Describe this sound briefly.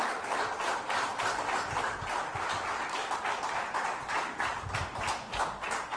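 Audience in a hall applauding steadily for a long stretch.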